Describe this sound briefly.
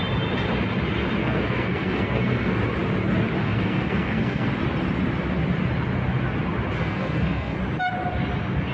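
Philippine National Railways maintenance train of track motor cars and flatcars approaching, its engines and wheels making steady train noise.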